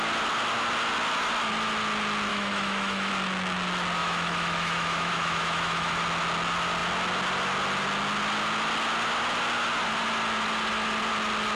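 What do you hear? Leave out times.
Sport motorcycle engine at road speed, heard from a camera mounted on the bike. Its note rises and falls slowly over a steady rush of wind.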